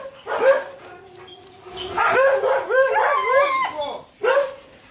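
Dogs barking and yipping: two short barks at the start, a quick run of high rising-and-falling yips in the middle, and one more bark near the end.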